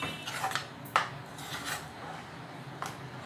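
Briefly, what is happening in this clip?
A spoon scraping and knocking on a bowl and a cooking pot as chicken pieces are stirred into thick gravy: irregular clinks and knocks, about a dozen, one ringing briefly, over a faint low hum.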